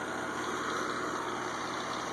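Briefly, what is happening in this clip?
Fiat 115-90 farm tractor's diesel engine and a trailed Dewulf carrot harvester running steadily at work, the engine noise mixed with the harvester's lifting and conveying machinery.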